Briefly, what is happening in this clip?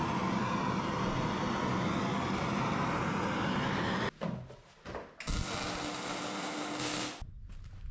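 Gas torch hissing steadily as it heats an exhaust manifold to drive moisture off before the pinhole is re-welded.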